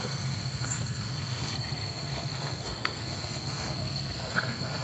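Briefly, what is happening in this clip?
A steady high-pitched insect trill over a low hum, with faint scattered small ticks and crinkles of a sheet of paper being handled and folded.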